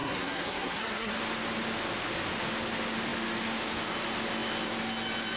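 Stopped New York City subway car humming steadily from its air-conditioning and onboard equipment, with a sharp click right at the start. Near the end, thin whining tones come in as the train starts to pull out.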